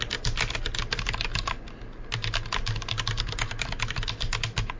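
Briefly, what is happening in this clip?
Fast, continuous typing on a Mistel Barocco MD770 split mechanical keyboard with Cherry MX Red linear switches and lubed stabilizers: a rapid run of keystroke clacks, broken by a few brief pauses.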